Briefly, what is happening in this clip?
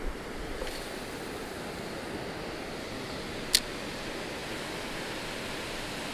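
Ocean surf washing in and foaming around the shallows, a steady rush of breaking waves.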